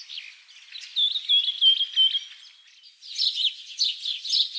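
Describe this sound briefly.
Birds chirping and singing, with fast trills.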